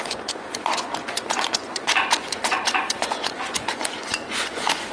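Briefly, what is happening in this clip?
Rapid, uneven clicking of a ratchet driving a hex-bit screw into a rifle's plastic forend, with small knocks of the tool and stock being handled. The screw is being run up tight, biting into the plastic.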